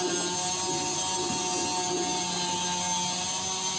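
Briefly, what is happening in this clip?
A small motor humming steadily, its pitch wavering slowly.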